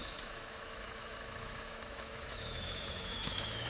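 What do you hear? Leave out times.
Off-road 4x4 engine running at low revs, with a high-pitched whine that dips and rises in pitch.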